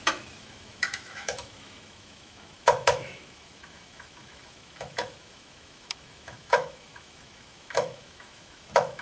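Small, sharp clicks, about a dozen at uneven intervals and often in pairs, as a Phillips screwdriver turns a small screw out of a plastic camera housing.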